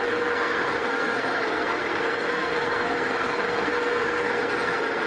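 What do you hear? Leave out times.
Metal lathe running steadily while the tool takes a light facing cut across a cast iron wheel: an even whir with a steady hum.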